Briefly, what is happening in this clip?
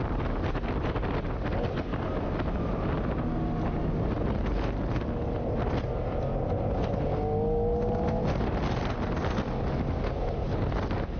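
Vintage sports car's engine running under load at track speed, heard from inside the cabin over steady wind and road noise.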